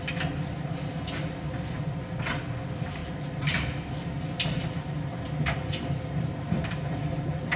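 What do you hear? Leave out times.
Miele PT 5136 tumble dryer running mid-cycle: a steady hum of the drum and fan.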